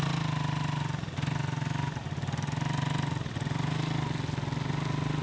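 Small underbone motorcycle engine running at a steady speed, heard from on board while carrying passengers, with an even, fast-pulsing hum.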